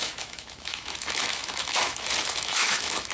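Clear plastic bags crinkling as they are handled and opened, with a few louder crackles in the second half.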